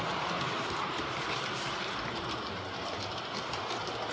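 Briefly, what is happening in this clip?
LGB garden-scale model train rolling along its track: a steady running noise from the wheels and drive, with fine clicking over the rail joints, heard close up from on board the train.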